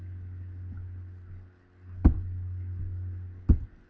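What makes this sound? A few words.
mouse click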